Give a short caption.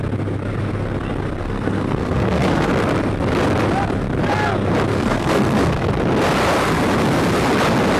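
Jump-plane engine drone with air rushing past the open door.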